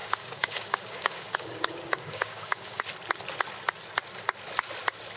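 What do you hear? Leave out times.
Steady rush of a support boat under way on open sea, water and wind.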